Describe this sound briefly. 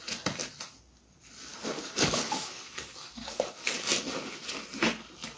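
Blue disposable gloves being pulled onto the hands: faint, irregular rubbery rustling, stretching and snapping.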